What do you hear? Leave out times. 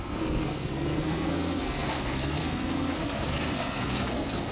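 John Deere 848H grapple skidder's diesel engine revving up and down again and again as the machine works.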